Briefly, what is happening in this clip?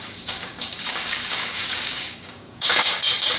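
Wire balloon whisk stirring instant yeast into water in a stainless steel bowl, a steady scraping swish against the metal with short pauses.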